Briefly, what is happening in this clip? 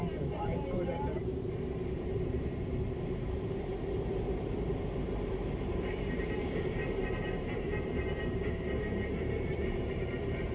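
Suzuki Lapin kei car driving, heard from inside the cabin.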